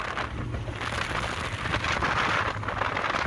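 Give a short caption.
Outboard motor running steadily as a speedboat planes through choppy water.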